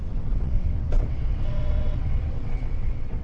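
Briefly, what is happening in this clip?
Cab of a MAN Lion's City city bus under way: steady low engine and road rumble.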